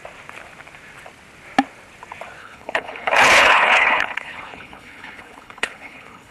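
Handling noise close to the microphone: a few sharp snaps and clicks, then about a second of loud rustling scrape about three seconds in as the player's gloved hand, sleeve and gun brush past the camera.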